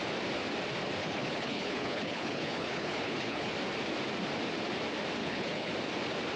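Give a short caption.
Steady rushing of flowing river water, an even hiss that holds constant throughout.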